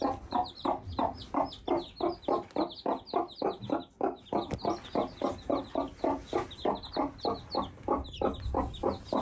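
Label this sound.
hen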